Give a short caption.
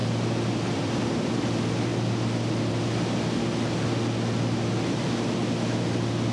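Twin-engine Beechcraft Baron's piston engines and propellers running steadily in flight, heard from inside the cabin as an even, loud drone with a strong low hum and a few steady higher tones above it.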